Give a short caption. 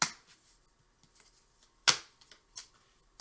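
Trading cards and a clear plastic card holder handled by hand: two sharp plastic clicks.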